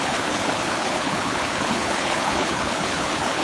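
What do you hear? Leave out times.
Creek water rushing past, a steady, even rush with no change.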